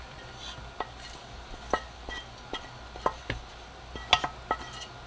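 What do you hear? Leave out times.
Wooden spoon scraping and knocking cooked steak strips out of a stainless steel pot into a bowl.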